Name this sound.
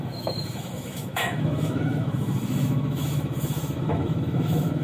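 hum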